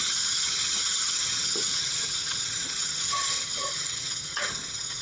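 Langoustines sizzling as they sear in a very hot frying pan, the sizzle slowly dying down. A single sharp click about four and a half seconds in.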